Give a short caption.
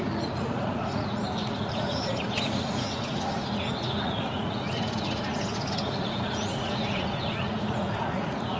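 Birds chirping and trilling intermittently over steady outdoor background noise.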